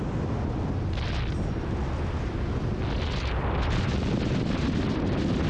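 Loud, steady roar of air rushing past a skydiver's camera microphone, with stronger surges of hiss about a second and a half and three seconds in.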